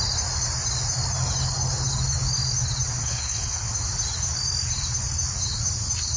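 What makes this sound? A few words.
insects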